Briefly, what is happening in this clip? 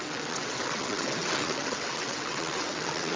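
A sailboat's auxiliary engine running steadily with a low hum as the boat motors by on light power.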